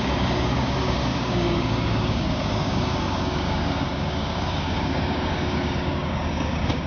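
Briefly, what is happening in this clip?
Diesel engines of two tractors, a Massey Ferguson and a Belarus MTZ, running hard under heavy load as they haul a sand-laden trolley through soft ground.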